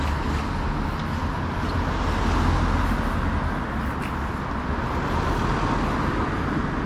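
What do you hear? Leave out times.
Cars passing on a road one after another, each a swell of tyre and engine noise that rises and fades.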